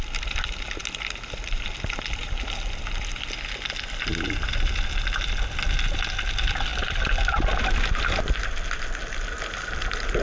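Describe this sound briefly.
Underwater sound picked up by a camera in its waterproof housing.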